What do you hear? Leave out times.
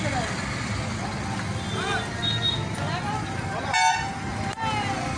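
Vehicle horns honking in a traffic jam over a crowd of voices and running engines.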